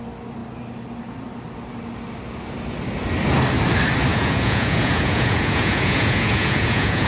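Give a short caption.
A Shinkansen train running past the platform at speed.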